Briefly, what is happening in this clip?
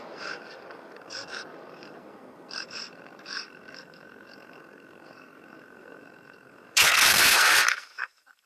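Air rushing past a radio-controlled model plane's onboard camera with a faint steady whine and scattered light clicks.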